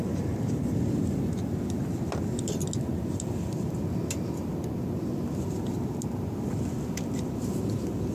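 Light, scattered clicks and ticks of a screwdriver and sensor wires being handled at a small junction box, over a steady low rumble.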